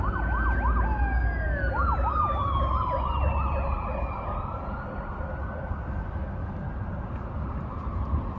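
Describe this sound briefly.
An emergency vehicle's siren on the street.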